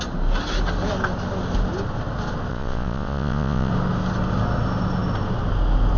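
Mercedes-Benz Citaro C2 city bus engine idling while the bus stands at a stop: a steady low hum that grows a little louder about halfway through, with a few short clicks near the start.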